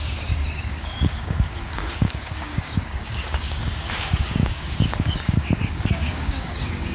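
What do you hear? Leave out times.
Exhibition-hall background noise: a steady low hum with scattered footsteps and knocks.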